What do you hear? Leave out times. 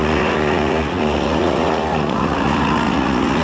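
Several 500 cc kartcross buggy engines racing together, their overlapping notes rising and falling as the drivers accelerate and lift through the bends.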